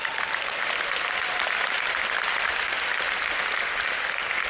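Large crowd of graduates applauding, many hands clapping at once. It picks up just after the start and holds fairly steady.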